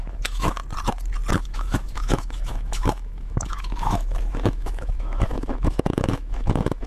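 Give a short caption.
Hard ice being chewed and crunched between the teeth close to the microphone: a rapid, unbroken run of crisp cracks and crunches.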